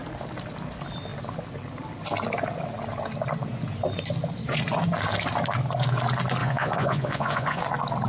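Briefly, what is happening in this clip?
Thick fish-head curry bubbling in a cast-iron kadai, with metal spoons scraping and tapping against the pan as the fish head is turned over in the gravy.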